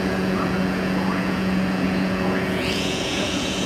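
South Western Railway electric multiple-unit train pulling away from the platform: a steady electrical hum, with a whine rising in pitch about three seconds in as the train gathers speed.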